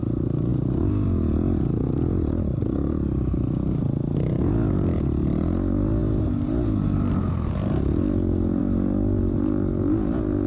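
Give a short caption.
Off-road enduro motorcycle engine revving up and down over and over as it is ridden hard through the test.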